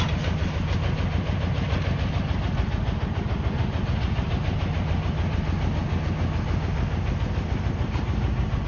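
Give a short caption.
Heavy construction machinery's diesel engine running steadily with a fast, low, pulsing rumble.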